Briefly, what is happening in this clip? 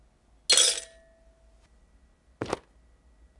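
Sterling silver watch case parts clinking against a glass beaker: two bright clinks with a brief ring.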